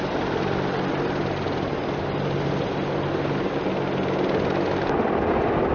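AH-64 Apache helicopters flying low past: steady rotor and turbine noise that slowly grows louder, then steps up sharply near the end.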